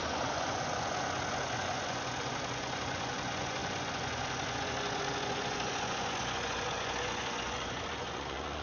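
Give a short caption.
Cummins ISX15 inline-six diesel engine of a 2014 Kenworth T660 idling steadily with the hood open, right after being started.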